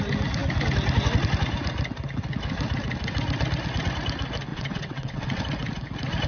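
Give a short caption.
Longarm quilting machine stitching rapidly while doing ruler work.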